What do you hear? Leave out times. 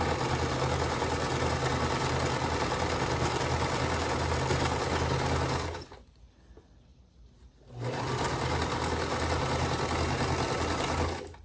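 Singer Start domestic sewing machine stitching steadily in two runs.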